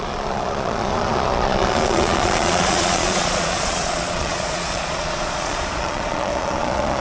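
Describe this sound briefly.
An engine-driven vehicle passing by.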